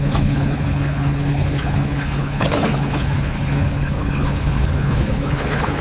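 Boat outboard motors idling with a steady low hum, with a few faint knocks in the middle of it.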